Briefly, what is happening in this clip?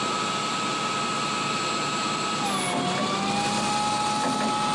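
Flatbed tow truck's winch and hydraulics running under load as a minivan is pulled onto the bed.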